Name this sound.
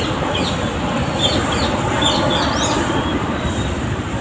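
bird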